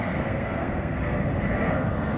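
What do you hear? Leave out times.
Boeing 747-400 jet engines at takeoff power as the airliner climbs out overhead.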